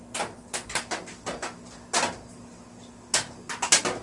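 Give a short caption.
Raindrops striking the studio roof, heard as irregular sharp ticks, sometimes several in quick succession, over a steady low hum.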